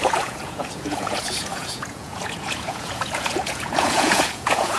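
Lake water sloshing and splashing around a landing net holding a pike as it is drawn through the shallows and lifted out onto the bank, in irregular bursts with the loudest splashing about four seconds in.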